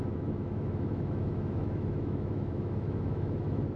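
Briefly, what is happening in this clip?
Inside the passenger cabin of a KiHa 261 series diesel express train running at speed: a steady, even drone of the diesel engines and running gear, with a few constant hum tones.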